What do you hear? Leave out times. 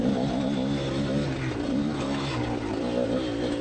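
Kamax KMX 250 two-stroke dirt bike engine being ridden on a trail, its revs rising and falling constantly with the throttle.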